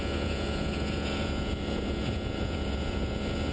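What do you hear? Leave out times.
Falcon XP ultralight's engine and propeller droning steadily in flight, with wind rushing over the microphone.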